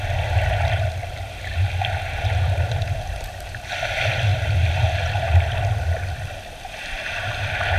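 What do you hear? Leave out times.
Shallow sea water heard from underwater.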